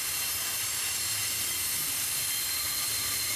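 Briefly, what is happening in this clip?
Wheel squeal from long freight wagons (25.5 m SCT PQIY wagons) grinding round a tight curve: several high-pitched squeal tones ring at once over the low rumble of the rolling wheels.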